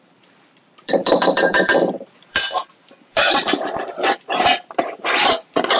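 A measuring cup scraping and clinking inside a glass jar of brown sugar as the sugar is scooped and packed. Runs of scraping and clinks start about half a second in, with a single sharp knock a little later.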